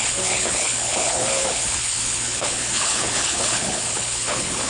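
Airbrush hissing as compressed air and paint spray from it, over a steady low hum.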